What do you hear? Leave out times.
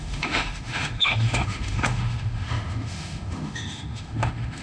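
Irregular clicks, knocks and scraping of hand tools and metal parts being handled during repair work on a backhoe engine.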